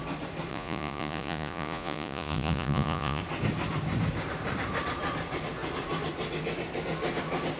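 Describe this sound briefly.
Steam locomotive approaching with a train, its exhaust beating in a steady even rhythm that grows louder as it nears.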